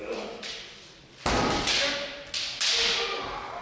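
Two loud, drawn-out kiai shouts from armoured naginata and kendo practitioners squaring off at the start of a bout. The first comes about one and a half seconds in with a heavy thud, and the second follows about a second and a half later.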